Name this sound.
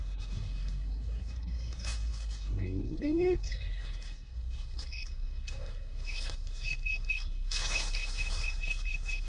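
pinpointer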